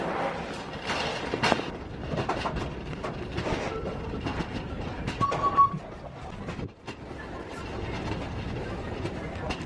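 Metal shopping cart rolling over a hard store floor, its wheels and wire basket rattling steadily under a load of wooden posts.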